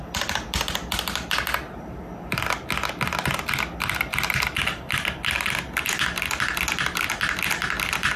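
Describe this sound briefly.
Typing on a mechanical keyboard: lubed SP-Star Meteor White linear switches in an o-ring-gasket-mounted Maker Scarlet TKL with a POM plate.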